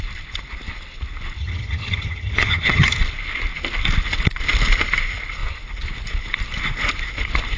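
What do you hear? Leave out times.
Downhill mountain bike rattling and clattering over a steep, slippery, rough track, with a steady rumble of tyres on mud and many sharp knocks from the bike. Heard through a rider-mounted camera.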